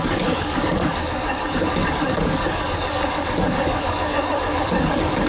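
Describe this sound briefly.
Cold start of a 1974 Ford F-350's 390 V8 after sitting for a couple of weeks: after some soft clicks in the cab.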